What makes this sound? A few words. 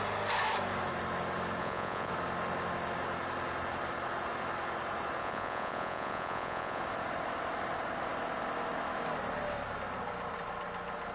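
car engine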